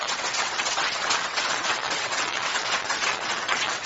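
Audience applauding: a dense, steady patter of many hands clapping that starts as the speaker finishes and carries through.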